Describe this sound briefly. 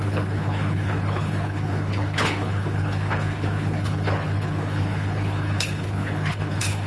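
Front-loading washing machine running mid-wash, a steady low hum as the drum turns, with scattered sharp clicks and knocks at irregular intervals.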